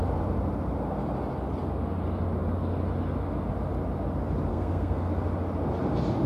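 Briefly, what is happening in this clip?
Coast Guard patrol vessel under way: its engines give a steady low drone under the rushing wash of its wake.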